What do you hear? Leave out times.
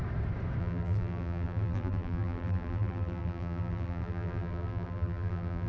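Steady drone of a car cruising at highway speed, heard from inside the cabin: a low engine and tyre rumble on the road surface, with a few faint ticks.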